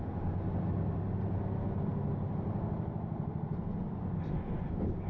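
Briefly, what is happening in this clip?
Hino PA-KR234J1 city bus's diesel engine running steadily as the bus drives, heard from inside the cabin.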